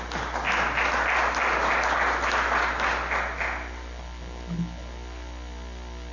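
An audience applauds for about four seconds and the clapping fades out. A steady low electrical hum runs underneath throughout, and there is a soft low thump about five seconds in.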